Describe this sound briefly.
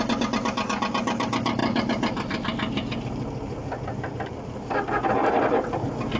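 Vintage front-loading washing machine in an unbalanced spin: the drum and motor run steadily with a fast, even pulsing beat, heard from inside the cabinet.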